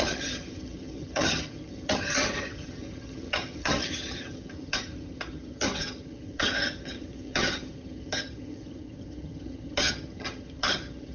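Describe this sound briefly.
A metal spoon stirs and scrapes in a stainless steel skillet, clinking sharply against the pan many times, over the sizzle of blended garlic and onion frying in oil.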